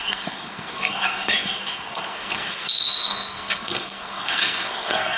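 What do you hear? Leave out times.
Five-a-side football on artificial turf: the football being kicked in sharp thuds and players shouting.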